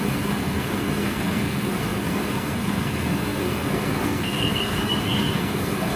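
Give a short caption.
Steady machine hum and rushing air from a commercial kitchen's ventilation and refrigeration units.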